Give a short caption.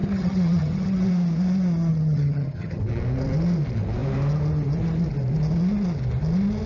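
Rally car engine heard from inside the car, running hard and rising and falling in pitch as it revs up and drops back.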